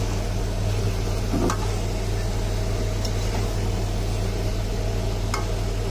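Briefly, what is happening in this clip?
Chicken pieces with onion and spices sizzling in a wok, with a few sharp clinks of a metal spatula against the pan as they are stirred.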